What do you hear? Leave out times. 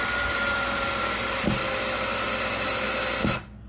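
Cordless drill-driver driving a screw through soft plastic.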